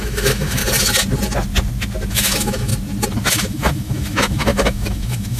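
Ceramic-fibre insulation being pushed and fitted into a gutted microwave cabinet by gloved hands: soft scraping with a handful of sharp clicks and knocks against the cabinet.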